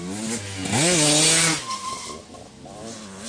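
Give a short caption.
Enduro dirt bikes racing past one after another, engines revving hard and dropping through the gears as each rider accelerates along the dirt track. The engine noise rises and falls with each bike, with quieter gaps between passes.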